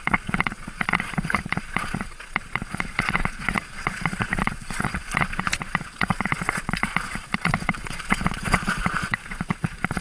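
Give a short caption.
Mountain bike riding down a rocky trail: a continuous, irregular clatter and rattle of tyres, frame and components over loose stones, over a low rumble of vibration, heard from a camera mounted on the rider.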